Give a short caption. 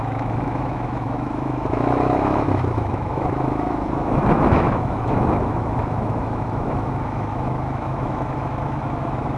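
Honda ATV's single-cylinder engine running at low trail speed, its note rising and falling with the throttle as the quad picks over rough dirt, with rattles and knocks from the machine over bumps.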